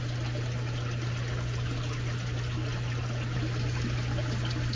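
Water bubbling and trickling in an aerated live-crab tank, with a steady low hum beneath it.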